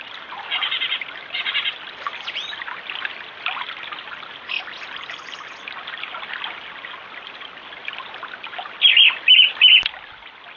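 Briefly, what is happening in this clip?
Shallow stream trickling over stones.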